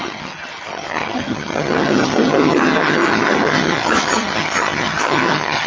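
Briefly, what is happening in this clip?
Freight train cars rolling past: a continuous fast clatter of steel wheels on the rails with hiss, swelling and fading in waves as the cars go by.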